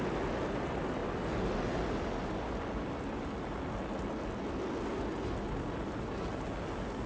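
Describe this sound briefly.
Space Shuttle at liftoff, its solid rocket boosters and main engines firing: a loud, deep rocket noise that starts suddenly and holds steady, easing slightly as the vehicle climbs away.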